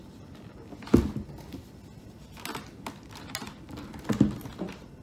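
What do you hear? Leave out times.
A hand in a disposable plastic glove handling and wiping a monitor's round stand base: scattered soft taps, knocks and rubbing with glove crinkle.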